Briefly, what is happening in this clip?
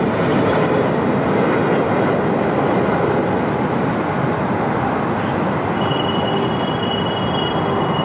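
Jet airliner engines on approach to land, a steady rush of engine noise with a faint tone that slowly drops in pitch.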